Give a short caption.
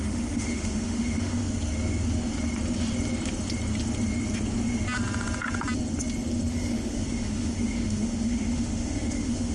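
Steady low rumble of a mother cat purring while she nurses her kittens.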